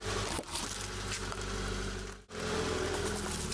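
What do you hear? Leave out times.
A car engine running at low speed while a tyre rolls over and crushes objects, with cracking, crackling and crunching. The sound cuts abruptly several times from one short crush to the next.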